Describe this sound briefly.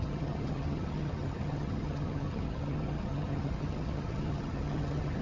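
Steady engine drone and road noise of a vehicle driving along a snowy two-lane highway.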